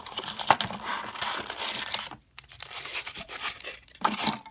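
Plastic trading-card pack wrappers crinkling and rustling in the hands as sealed packs are pulled from the box, with tearing sounds. Dense for about two seconds, then after a short pause come shorter bursts, the last one loud.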